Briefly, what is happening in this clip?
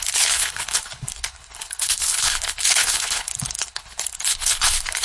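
Foil wrappers of 2015 Panini Prizm football trading card packs being torn open and crinkled by hand, one pack after another.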